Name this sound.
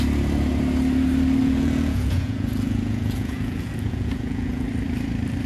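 engine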